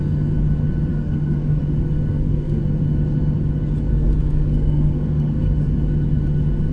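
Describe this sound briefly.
Steady cabin noise of a Boeing 737 taxiing, heard over the wing: the jet engines at idle give a constant low hum with a faint high whine above it, and the level never builds toward takeoff power.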